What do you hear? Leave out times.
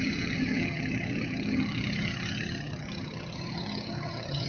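Honda FourTrax 420 ATV's single-cylinder engine running under varying throttle as the quad ploughs through a shallow river, with water splashing and spraying.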